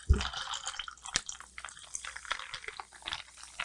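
Canned Liquid Death sparkling water poured into a glass of cold brew coffee, fizzing and crackling with many small irregular pops. A single dull thump comes about a third of a second in.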